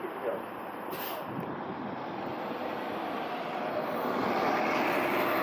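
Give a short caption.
A 2020 Nova Bus LFS diesel city bus pulling away from a station stop.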